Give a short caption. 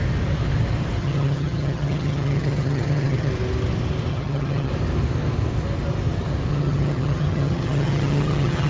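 Motorbike and scooter traffic on a city street, engines running with a steady low rumble, heard from within the traffic on the road.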